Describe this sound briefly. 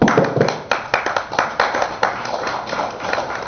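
Small audience clapping, the separate claps audible.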